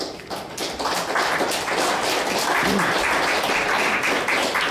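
Audience applauding, the clapping filling in about a second in and thinning out near the end.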